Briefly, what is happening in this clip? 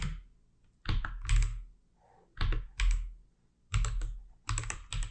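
Typing on a computer keyboard: quick runs of keystrokes in several bursts with short pauses between them.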